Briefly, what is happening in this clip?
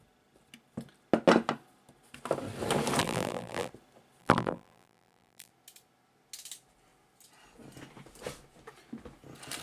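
Heavy 2-gauge battery cable and hand tools being handled on a wooden workbench.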